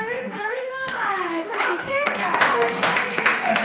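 A child's voice gliding up and down in pitch, then a group of children clapping their hands from about halfway through, with voices over the clapping.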